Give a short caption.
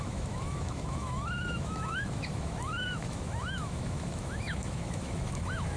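A wet, cold baby monkey giving short squeaking calls over and over, each rising and falling in pitch, over a steady low rumble.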